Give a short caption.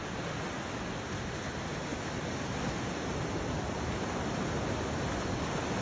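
Ocean surf breaking and washing ashore: a steady rush of noise.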